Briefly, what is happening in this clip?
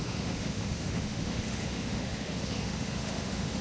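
Steady low rumble of a moving vehicle and road noise outdoors, with faint scattered ticks.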